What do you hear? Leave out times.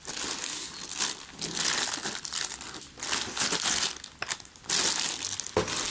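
Thin clear plastic bag crinkling and rustling in irregular bursts as it is handled and pulled open from around a boxed hair clipper.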